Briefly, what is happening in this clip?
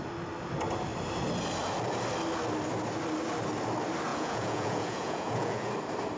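Electric train passing close by on steel rails, with wheels clacking over rail joints and a steady motor hum.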